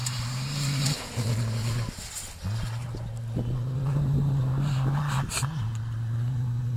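A VW 2.5 TDI five-cylinder turbo-diesel engine working hard as its vehicle drives across a dirt field, holding a steady high-revving drone. The note dips briefly about one and two seconds in before picking up again.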